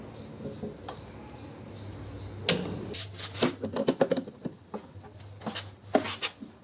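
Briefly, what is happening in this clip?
Metal clicks and rattles of hand tools working on a Bajaj Chetak scooter's brake light switch and brake linkage, in several short bursts.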